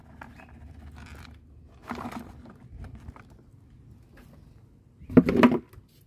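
Loose succulent leaves tipped from a plastic tray pattering onto potting soil, with brief rustles of handling. A louder half-second burst of rustling and clatter about five seconds in.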